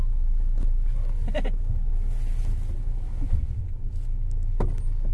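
A vehicle driving on a rough dirt track: a steady low engine and road rumble, with a knock about 2 s in and another about 5 s in.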